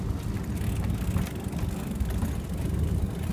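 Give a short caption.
Bicycle tyres rolling over the planks of a wooden boardwalk: a steady low rumble with a few small knocks from the boards.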